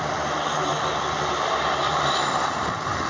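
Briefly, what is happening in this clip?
Turboprop aircraft with Pratt & Whitney PT6A engines.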